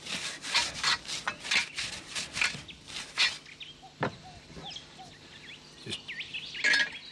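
Soapy water being scrubbed around the bead of a tyre on its steel rim, a quick run of rubbing strokes about two or three a second that stops about halfway through. A single louder scrape follows near the end.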